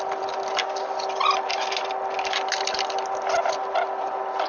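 Scattered light clicks and scrapes of hand tools and parts being handled during engine reassembly, over a steady faint hum.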